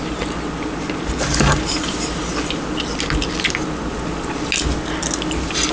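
Close-miked chewing of cashews: soft, faint crunching of nuts in the mouth, with a few sharp little clicks in the second half.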